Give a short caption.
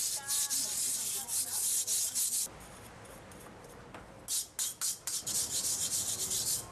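A trowel rubbed and scraped over set mosaic tiles in quick strokes, beating the tesserae flat into their bed.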